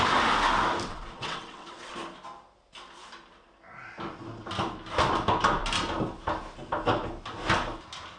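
Sheet-steel stand panels handled and shifted on a wooden floor: a scraping slide at the start, then a run of knocks and clanks from about four seconds in as the loosely bolted frame is lifted and set down.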